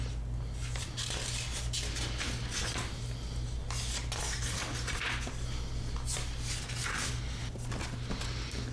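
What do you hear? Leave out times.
Thin pages of a thick hardback book being turned and leafed through.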